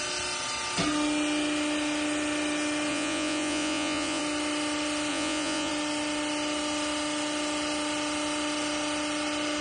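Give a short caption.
Vertical hydraulic baler's power unit running with a steady motor-and-pump hum.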